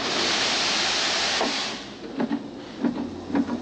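Laundry steam press letting off a loud, steady hiss of steam for about two seconds, then a few light knocks and clunks as the press is worked.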